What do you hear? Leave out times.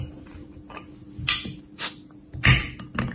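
Glass beer bottle and metal bottle opener being handled: a run of separate clinks and taps.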